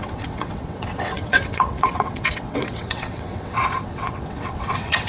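Light metallic clicks and clinks of a BMW N20 timing chain and the exhaust camshaft adjuster sprocket being handled and pulled off the camshaft, several quick clinks about one and a half seconds in and a louder one near the end.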